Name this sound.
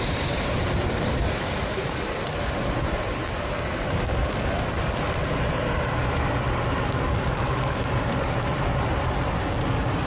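street traffic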